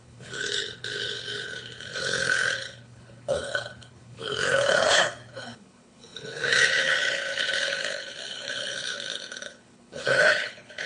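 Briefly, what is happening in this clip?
A woman burping over and over.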